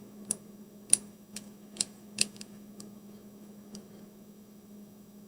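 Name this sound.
handcuffs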